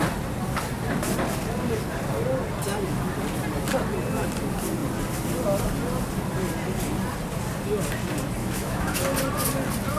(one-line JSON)
{"title": "Flushing, Queens, NY, USA - New World Mall J Mart 1", "date": "2017-03-04 12:12:00", "description": "Standing next to the durian fruit display in the produce section of J Mart Supermarket", "latitude": "40.76", "longitude": "-73.83", "altitude": "12", "timezone": "America/New_York"}